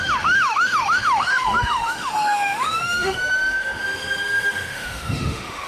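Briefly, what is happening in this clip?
Fire engine siren sounding on the move.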